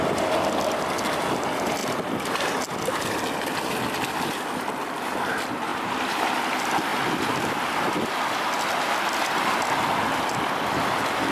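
Steady wind rushing over the camera microphone, with small waves lapping in the shallows and a dog wading through the water.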